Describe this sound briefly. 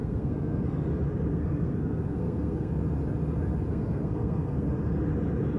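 Steady low roar inside a jet airliner's cabin at cruise altitude: engine and airflow noise heard from a window seat.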